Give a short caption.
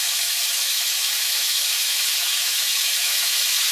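Hot oil sizzling steadily in a frying pan as floured sprats fry.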